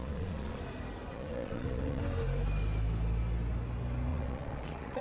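A motor vehicle engine running nearby, with a low rumble that grows louder about two seconds in and eases off toward the end.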